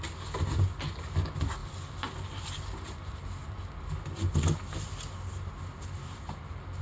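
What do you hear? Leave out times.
A kitten's paws thumping, scrabbling and scratching on the top of a cardboard box as it pounces and reaches into holes cut in the lid.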